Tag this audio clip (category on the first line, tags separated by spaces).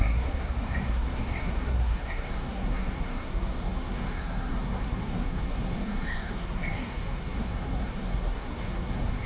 Soundscapes > Nature
modified-soundscape artistic-intervention sound-installation nature data-to-sound Dendrophone phenological-recording natural-soundscape weather-data soundscape alice-holt-forest field-recording raspberry-pi